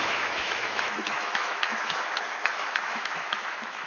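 Audience applause, a dense patter of many hands clapping, gradually fading out.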